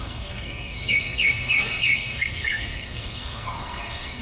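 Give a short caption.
Outdoor ambience of a steady high-pitched insect drone.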